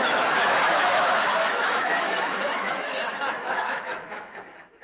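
Audience laughing at a punchline, loud at once, then dying away gradually over about five seconds.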